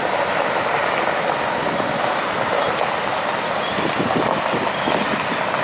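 Pickup truck towing a loaded flatbed trailer rolling slowly over gravel, with scattered crunches from the tyres and an even rushing noise underneath.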